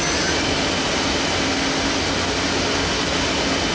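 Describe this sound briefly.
Doosan Puma 2600 CNC lathe running with a steady machine hum.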